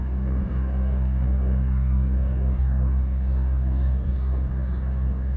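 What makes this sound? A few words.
boat engine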